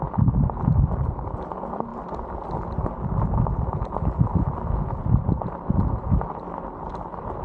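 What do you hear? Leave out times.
Mobility scooter rolling along a rough gravel trail: its electric drive runs steadily while the wheels and frame rattle and knock over the bumps.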